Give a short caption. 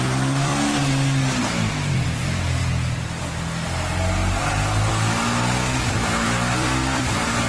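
Yamaha R15 V3's single-cylinder engine, fitted with an aftermarket Noken S2 camshaft and a Juken 5 ECU, running hard on a chassis dyno.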